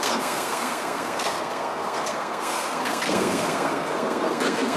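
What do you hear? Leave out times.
Steady running noise of a Hankyu electric train heard from behind the driver's cab.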